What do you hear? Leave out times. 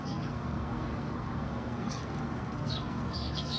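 A flock of house sparrows chirping: many short, quick chirps throughout.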